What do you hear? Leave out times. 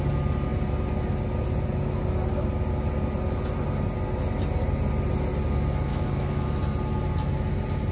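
Purse seiner's engine machinery running steadily: a constant low drone with a few steady humming tones.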